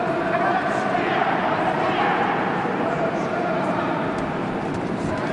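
Boxing arena crowd noise: a steady hum of many voices with shouts, and scattered short knocks from the ring.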